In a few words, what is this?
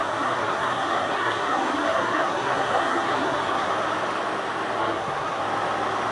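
diesel locomotive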